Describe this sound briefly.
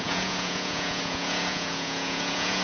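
Dirt-track race car's engine heard loud from inside the car.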